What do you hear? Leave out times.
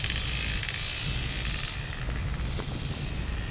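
Motor vehicle engine running with a steady drone, mixed with wind noise on the microphone.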